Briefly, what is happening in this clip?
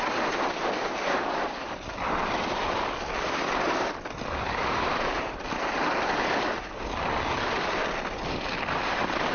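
Head WorldCup Rebels i.Speed skis carving linked turns on packed piste snow.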